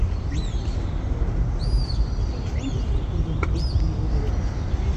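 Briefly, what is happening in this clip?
Sheepdog handler's whistle commands.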